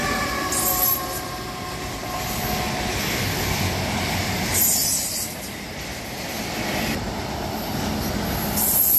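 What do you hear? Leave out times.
CSX manifest freight train of autorack cars rolling past: a steady rumble and clatter of steel wheels on the rails.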